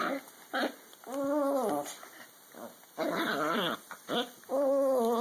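A dachshund and a toy fox terrier play-wrestling and vocalising: two short yips, then three drawn-out, wavering, squeaky growls, each under a second long.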